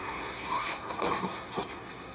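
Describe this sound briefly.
Nylon paracord being handled and pulled through a weave: faint rustling with a few short, soft knocks and clicks.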